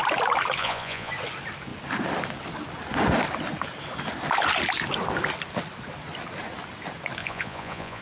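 Water sloshing and splashing as someone moves through flooded forest, with two louder swishes of water about two and a half and four seconds in.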